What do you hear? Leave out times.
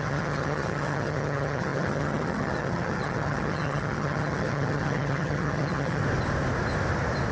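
Road traffic driving through deep floodwater: motorcycle, car and bus engines running over a steady wash of water noise, the low rumble swelling and fading as vehicles pass.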